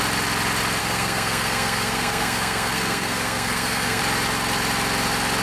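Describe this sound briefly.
John Deere L118 lawn tractor engine running as the tractor drives slowly, working oil into its freshly rebuilt hydrostatic transmission. A slight rattle rides on the engine sound, which the owner thinks comes from the belt guard or from metal the belt is touching.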